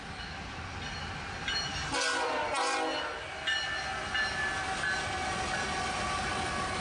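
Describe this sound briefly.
GE Evolution-series diesel locomotives leading a double-stack intermodal train past.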